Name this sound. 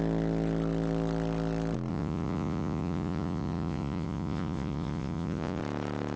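subwoofer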